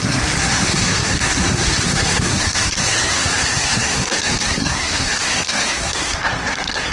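Wind rushing over the microphone of a bicycle being ridden along the road, with scattered light ticks and clicks from the bike.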